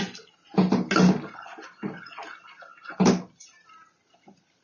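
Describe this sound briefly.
Plastic spatula stirring and scraping a thick spiced onion-coconut paste frying in a stainless steel pressure cooker: irregular wet scrapes and slaps.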